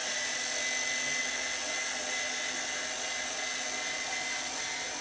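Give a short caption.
Abrasive cut-off saw (chop saw) grinding through a steel channel: a loud, harsh grinding with a motor whine that sags and recovers as the disc is fed into the cut.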